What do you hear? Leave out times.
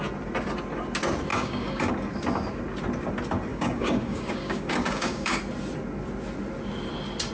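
Screwdriver backing Torx T20 screws out of a boiler's sheet-metal cabinet: scattered light clicks and metallic knocks of the driver, screws and panel being handled, over a faint steady hum.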